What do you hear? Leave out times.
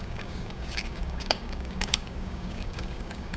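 Cardstock slices being worked into each other's slots by hand.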